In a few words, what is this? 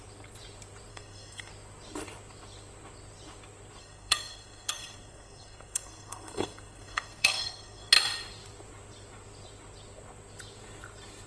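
cutlery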